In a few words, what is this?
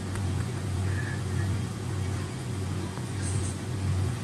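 helicopter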